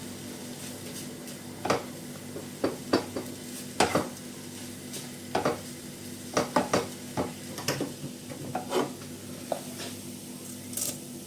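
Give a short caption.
A spoon knocking and scraping against a frying pan and a steel bowl as sautéed cauliflower crumbs are stirred and transferred into beaten eggs.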